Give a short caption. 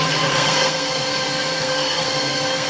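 Metal lathe starting up.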